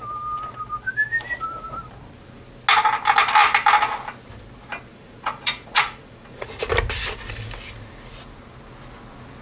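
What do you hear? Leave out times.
A man whistling a tune to himself in short, wandering phrases, with scattered clicks and a brief clatter of hand tools on metal.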